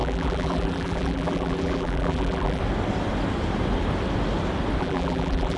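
Steady outdoor background noise at a riverbank: an even low rumble with no distinct events.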